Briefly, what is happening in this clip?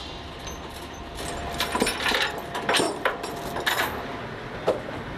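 Hand tools working on farm machinery.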